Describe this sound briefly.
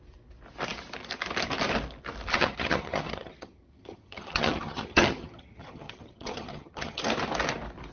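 Plastic pouch of dog dental chews crinkling and rustling in irregular bursts as a Basenji noses, paws and pushes it about on carpet.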